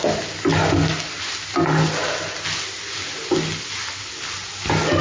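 Wooden spatula stirring and tossing noodles and rice in a non-stick pan, making a handful of separate scraping strokes against the pan over a faint sizzle of frying.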